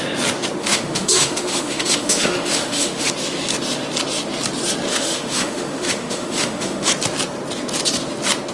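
A dense, irregular run of small clicks and rustles, like things being handled close to the microphone.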